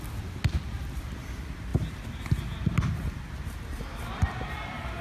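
A football being kicked and bouncing on grass during a foot-tennis rally: about six sharp thuds at uneven intervals, the loudest about a second in and about three seconds in.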